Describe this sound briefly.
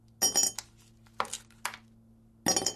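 Ice cubes dropped one at a time into a glass mason jar mug, each landing with a sharp clink against the glass and the ice already inside, at irregular intervals.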